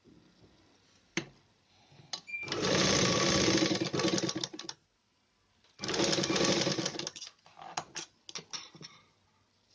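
Sewing machine running in two bursts of fast stitching, the first about two and a half seconds long and the second about a second and a half, as fabric strips are joined. A few short sharp clicks follow near the end.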